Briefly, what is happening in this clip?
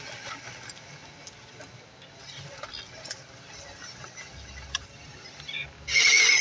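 A 1/12-scale MN99S Land Rover Defender RC crawler driving over stones and dry leaves: irregular crunching and scraping of its tyres.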